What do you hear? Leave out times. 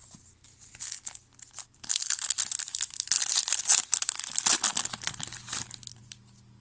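A 2003 Bowman football card pack's wrapper being torn open and crinkled.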